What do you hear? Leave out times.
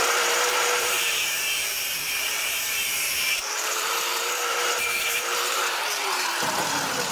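Electric angle grinder with a cut-off disc cutting through a small metal tube clamped in a vise.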